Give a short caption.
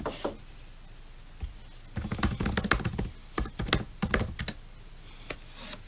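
Typing on a laptop keyboard.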